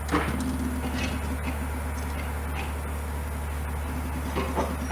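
GWR Rheidol Tank locomotive No. 1213 standing in steam: a steady low rumble, with a sharp knock and a brief low hum about a third of a second in and a few light clicks and knocks near the end.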